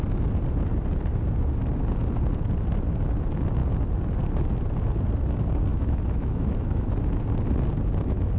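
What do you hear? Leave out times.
Rotax engine and propeller of a Zenair 701 STOL ultralight running steadily in flight, with heavy wind rushing over the microphone.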